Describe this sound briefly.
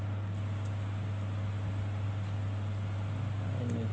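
A steady low hum under an even hiss, with faint scattered ticks as a plastic-wrapped WiFi repeater is turned over in the hands.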